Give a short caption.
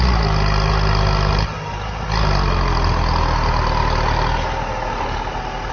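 Farm tractor's diesel engine working under load as it pushes earth with a front dozer blade.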